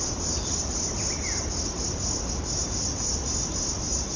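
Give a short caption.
Cicada singing: a steady, high, rapidly pulsing buzz that carries on without a break. Faint bird chirps come in now and then beneath it.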